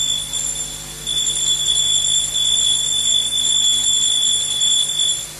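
A high, steady ringing tone that sounds in stretches with short breaks, over a low steady hum.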